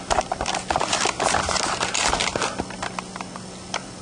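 A quick, irregular run of light clicks and taps, dense for the first two and a half seconds, then thinning to a few scattered ticks.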